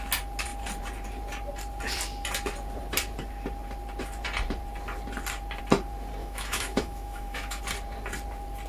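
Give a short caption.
Small cardboard jigsaw puzzle pieces clicking and tapping as they are picked through and sorted by hand: light, irregular taps, a few louder ones, over a faint steady tone.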